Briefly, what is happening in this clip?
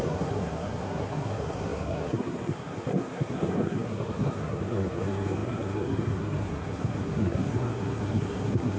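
Subway train running: a steady whine over a low rumble.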